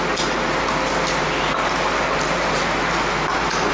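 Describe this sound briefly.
Scattered light clicks and taps of eating utensils against bowls and plates during a meal, over a steady background hiss.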